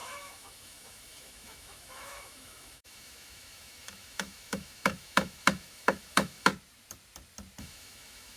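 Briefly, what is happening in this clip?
A few faint animal calls.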